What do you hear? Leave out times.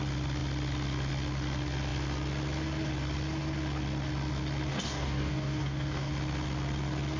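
Diesel engine of a CAT 307.E2 mini excavator running steadily under hydraulic work as the machine swings and dumps an uprooted tree.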